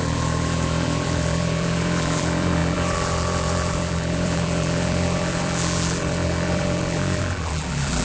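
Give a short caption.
Small tiller outboard motor on a micro skiff running under way.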